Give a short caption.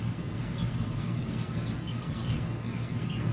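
Small birds chirping, many short high chirps scattered throughout in a dawn chorus, over a steady low outdoor hum.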